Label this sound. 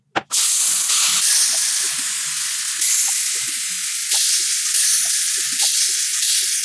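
spray gun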